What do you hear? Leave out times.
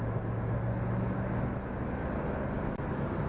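Steady drone of a turbocharged 5.3 L V8 car driving at highway speed, heard inside the cabin with road and wind noise.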